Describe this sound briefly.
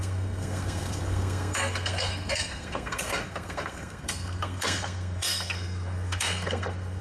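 Steel bolts and a steel tow-bar base plate clinking and tapping against the side plates as the bolts are worked by hand through the lined-up holes. There are a dozen or so separate sharp metal clicks over a steady low hum.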